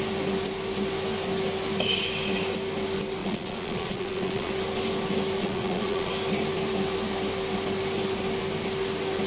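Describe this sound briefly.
Pork ribs sizzling in a nonstick wok with freshly added vinegar and soy sauce, with faint scattered ticks of spattering, over a steady motor hum.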